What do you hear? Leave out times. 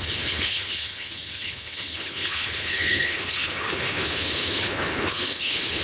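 BNSF diesel freight locomotive approaching and passing with a loud, steady low engine drone.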